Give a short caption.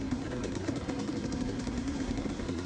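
Motorcycle engine running steadily under way.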